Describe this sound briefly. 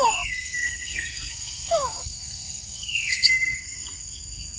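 Forest ambience: a steady high insect drone, with several short falling calls from animals.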